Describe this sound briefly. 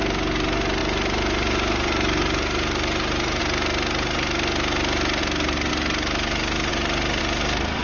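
Woodland Mills HM126 portable bandsaw mill sawing through a softwood cant: its gas engine runs steadily under load while the band blade cuts the wood with a steady hiss.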